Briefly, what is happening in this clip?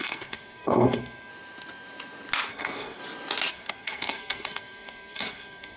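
Hard plastic blister packaging of a memory card being pried and broken open.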